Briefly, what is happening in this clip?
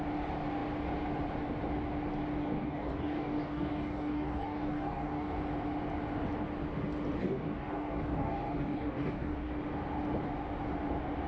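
Cabin noise of a commuter electric train running at a steady speed: a continuous rumble from the wheels and running gear with a steady hum underneath.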